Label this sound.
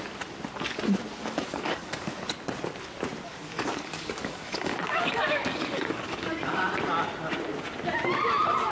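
footsteps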